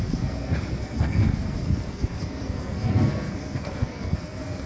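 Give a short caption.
Construction site noise: heavy machinery running steadily.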